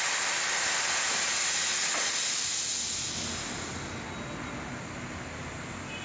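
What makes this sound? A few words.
sawmill carriage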